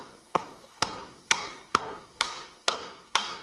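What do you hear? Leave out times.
Hand hammer striking a red-hot cast-iron anvil body on a steel anvil, forge-welding blows.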